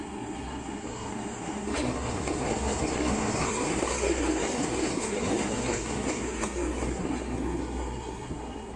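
SuperVia track maintenance rail vehicle pulling flat wagons past, wheels running on the rails with clicks over the joints. It grows loudest a few seconds in, then eases off as it goes by. A brief tone sounds about two seconds in.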